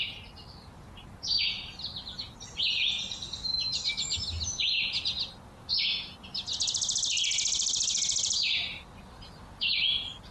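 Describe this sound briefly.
Songbirds calling.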